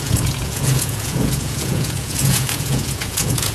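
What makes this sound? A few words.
hand fan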